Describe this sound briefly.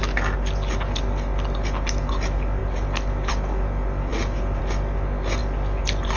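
Close-up mouth sounds of a person chewing and biting into skin-on fried potato strips, with scattered small crunches.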